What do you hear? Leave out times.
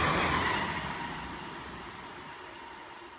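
Amtrak Acela Express high-speed electric trainset passing close by at speed.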